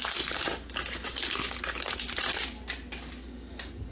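Foil wrapper of a Magic: The Gathering Jumpstart booster pack crinkling as it is torn open and pulled off the stack of cards. The crinkling is loudest in the first second, then trails off into occasional rustles.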